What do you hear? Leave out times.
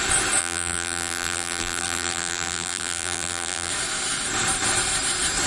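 Dental ultrasonic scaler and saliva-ejector suction running together: a steady hiss and whine of water spray and air being sucked from the mouth as tartar is scaled off the lower front teeth.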